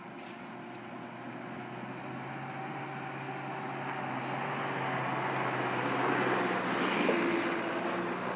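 Mitsubishi Canter fire truck's engine running as the truck drives slowly toward the listener and passes close by. The engine steadily grows louder and is loudest about six and a half to seven and a half seconds in.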